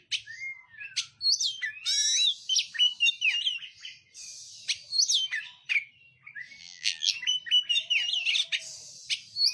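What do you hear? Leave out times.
Oriental magpie-robin singing loudly: a long run of rapid, varied high whistled phrases in short bursts, with brief pauses between them.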